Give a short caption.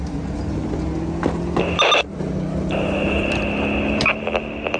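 Fire engine's diesel running steadily.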